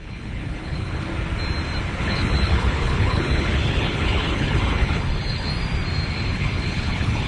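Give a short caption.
Road traffic on flooded city streets.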